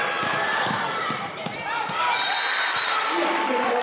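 Gym sounds of a basketball game: a basketball bouncing on the hardwood and voices of the crowd in the stands, with a referee's whistle blowing briefly, high and thin, about two seconds in.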